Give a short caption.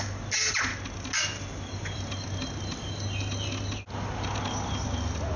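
Tui singing: a long string of short, sharp notes, clicks and whistles in scattered phrases with pauses between them.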